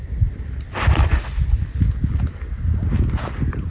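A pitching wedge strikes a golf ball out of a black volcanic-sand bunker: one sharp click about a second in, over a low rumble.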